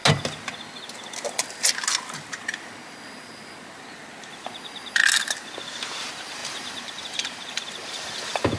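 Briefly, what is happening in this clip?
Small hard objects being handled: scattered sharp clicks and knocks.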